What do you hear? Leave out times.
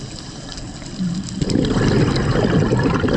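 Scuba diver breathing through a regulator underwater: hissing inhalations alternating with bubbling exhalations over several slow breaths.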